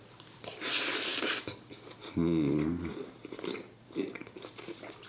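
Mouth sounds of a person eating: a breathy slurp or hiss about half a second in, then a short hummed vocal sound, with light chewing clicks throughout.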